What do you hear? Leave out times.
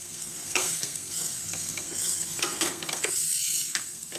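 A metal spoon stirring and mashing boiled potatoes into a spiced vegetable masala frying in a stainless steel pan: a steady sizzle under repeated scrapes and clinks of the spoon against the pan.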